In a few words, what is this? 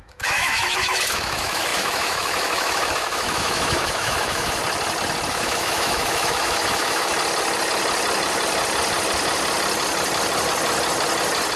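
diesel engine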